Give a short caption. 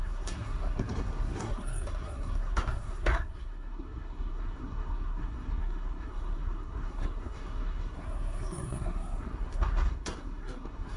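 Mercedes-Benz Citaro CNG city bus running: a steady idling hum with a constant whine while standing, a few sharp clicks and knocks.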